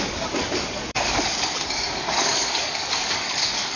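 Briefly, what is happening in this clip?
Crowded diesel commuter train running past with a steady rumble and wheel clatter, and voices calling out from passengers riding on the roof.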